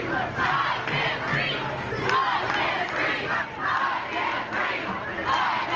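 A crowd of protesters marching and shouting together, many raised voices overlapping without a break.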